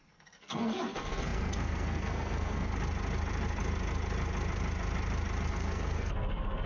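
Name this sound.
engine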